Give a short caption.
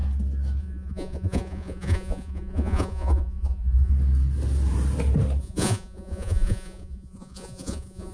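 Cardboard boxes and packing being handled: flaps opened, a box slid out and set down, and plastic wrapping and foam moved about, giving irregular scrapes, rustles and knocks.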